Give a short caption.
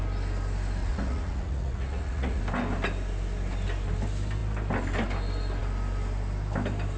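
Hitachi hydraulic excavator working, its diesel engine giving a steady low hum while the bucket handles wet mud, with frequent irregular knocks, clunks and rattles from the machine and bucket.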